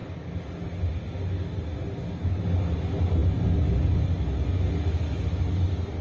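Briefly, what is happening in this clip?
Low rumbling ambient drone from the installation's soundscape.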